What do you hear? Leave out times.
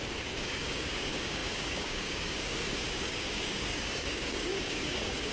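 Steady rush of a stream and waterfall: an even, unbroken noise of falling and flowing water.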